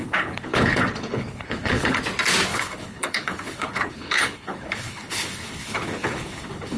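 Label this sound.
wood knocks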